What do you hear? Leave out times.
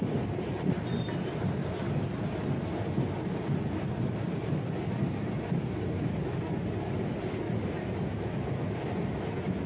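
Street procession din.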